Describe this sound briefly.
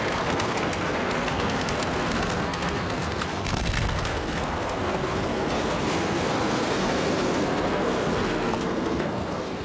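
A burning warehouse crackling and popping with many sharp reports.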